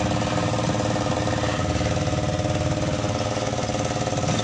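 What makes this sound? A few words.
bus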